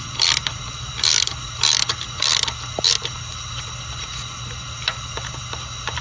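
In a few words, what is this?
ratchet wrench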